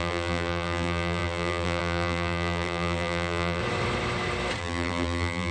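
Metal lathe running with a 1.5-inch drill bit boring into an aluminum workpiece: a steady machine drone with a high whine. It starts abruptly, and about four and a half seconds in one of its tones drops out and the sound eases slightly.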